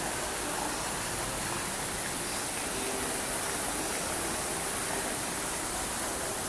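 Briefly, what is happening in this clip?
Jet fountain: rows of vertical jets and arcing streams of water falling into a shallow pool, a steady even rush of splashing water.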